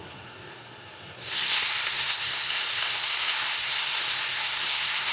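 Chopped tomato going into hot oil in a frying pan: a faint sizzle jumps suddenly to a loud, steady sizzle about a second in as the tomato hits the oil.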